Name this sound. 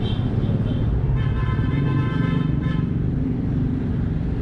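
car horn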